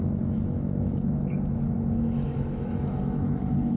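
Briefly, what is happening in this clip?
A steady low hum throughout.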